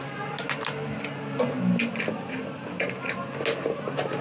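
Irregular sharp clicks and knocks of hard plastic, about eight of them, the loudest about three and a half seconds in, as the clear water tank of a bladeless fan-humidifier and its lid are handled and fitted into place.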